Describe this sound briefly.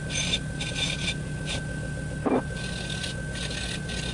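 Scattered clicks and knocks of parts being handled.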